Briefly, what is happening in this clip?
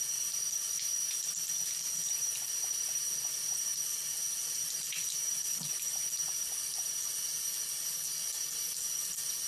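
Thin stream of water running steadily from a kitchen faucet into the sink, with scattered faint ticks and splashes.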